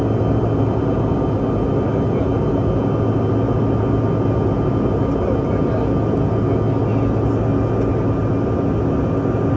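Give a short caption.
Steady cabin noise inside a Bombardier CRJ200 regional jet climbing out: the drone of its rear-mounted General Electric CF34 turbofans with rushing airflow, a strong low hum under a few faint steady whining tones.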